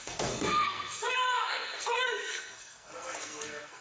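A couple of sharp thuds of bodies moving on the mat, then two loud shouts about a second apart: kiai from students striking as they break a rear strangle in a self-defence drill.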